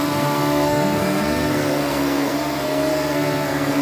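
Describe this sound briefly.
An engine held at a steady high pitch.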